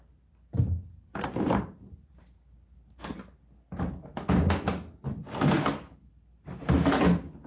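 A tumble dryer's door being handled and pushed shut: several knocks and thunks, the loudest about six and a half seconds in.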